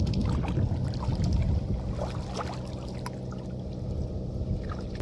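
A low, steady engine drone runs throughout, with small splashes and drips of water as a monofilament gill net is lifted and fish are picked from it in shallow river water.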